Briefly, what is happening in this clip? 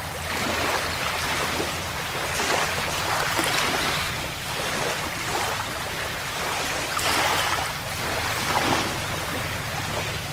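Outdoor ambience: a steady rushing noise, like running water or wind, over a low steady hum.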